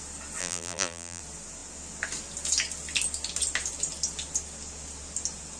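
Fennel, fenugreek and nigella seeds crackling in hot oil in a kadhai: scattered sharp pops, coming thickest through the middle, as the spices roast on a low flame.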